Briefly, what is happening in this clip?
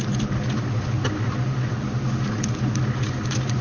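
Scissors snipping through a cellulose sponge: faint, short cuts at irregular intervals, over a steady low hum.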